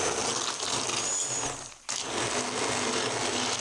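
Hand blender running in a bowl of citrus and garlic pulp, puréeing it until the garlic is smooth. It cuts out for a moment about two seconds in and starts again.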